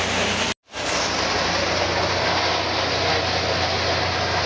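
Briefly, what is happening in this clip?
Dump truck's diesel engine running steadily at idle.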